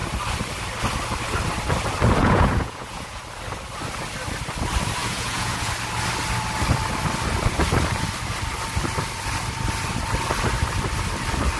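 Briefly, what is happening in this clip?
Motorboat running at speed.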